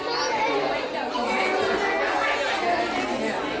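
Chatter of many overlapping voices, children among them, in a busy room.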